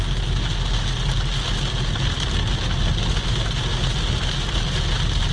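Inside a moving car's cabin: wet snow and sleet hitting the windshield and body in a steady hiss, over the car's low, steady engine and tyre rumble on a slushy road.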